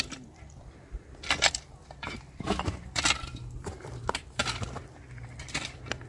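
A series of irregular sharp clinks and knocks, like handled pots or utensils, with a faint low hum in the latter half.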